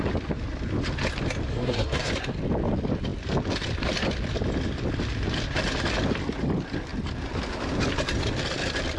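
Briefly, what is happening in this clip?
Trek Marlin 5 mountain bike rolling downhill on a dirt trail: a steady rumble of tyres on dirt with rattling knocks over bumps, mixed with wind rushing over the microphone.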